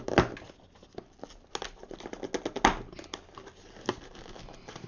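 A cardboard box being handled and opened by hand: scraping and rustling of the cardboard and packaging, with several sharp knocks, the loudest about half a second in and near the three-second mark.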